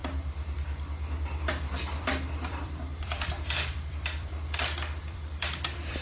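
Light, irregular clicks and taps, roughly two a second, over a steady low hum.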